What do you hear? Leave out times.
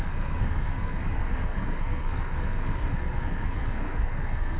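Double-stack intermodal container freight train rolling past at a distance: a steady low rumble that does not change.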